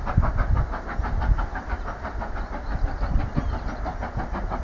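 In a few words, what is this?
steam locomotive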